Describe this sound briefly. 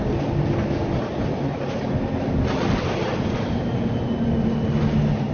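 A moving vehicle running, its motor hum stepping and gliding up and down in pitch several times over a constant low rumble.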